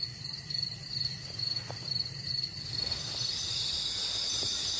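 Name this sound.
crickets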